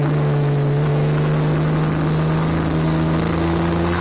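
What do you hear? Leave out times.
Suzuki GSX-R1000 L8's inline-four engine running hard at high revs on track, its note rising and falling slowly with the throttle.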